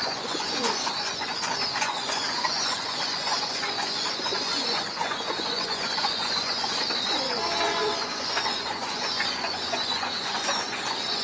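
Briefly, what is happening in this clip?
Caged pigeons in a loft: a few low coos over a continuous high-pitched chirping chatter from birds, with occasional wing flutters.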